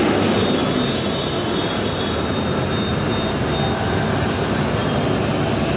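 A steady rushing roar from a high-pressure gas burner under a cooking wok. It is a little louder at first and settles about a second in.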